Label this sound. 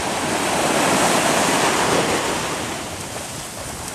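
ocean waves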